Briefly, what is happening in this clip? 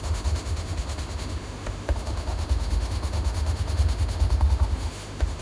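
Faber-Castell Polychromos white colouring pencil scribbling over a printed photo on paper, in runs of quick strokes with brief pauses.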